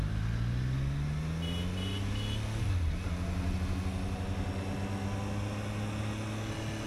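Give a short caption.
Triumph Street Triple's three-cylinder engine heard from the saddle over wind and road noise.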